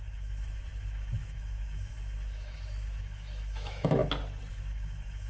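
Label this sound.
hum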